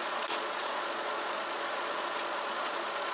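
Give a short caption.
Sopes frying in oil in a nonstick pan on a portable induction burner: a steady hiss, with a few light clicks as a silicone spatula turns them over.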